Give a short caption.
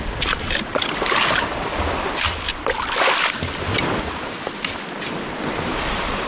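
A spade cutting and scraping into wet sand in a series of short sharp strokes, over a steady wash of small lake waves on the shore and wind on the microphone.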